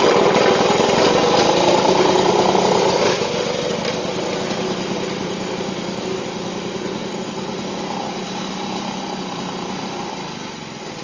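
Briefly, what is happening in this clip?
Lawn-Boy 5247 two-stroke push mower engine running under load while mowing.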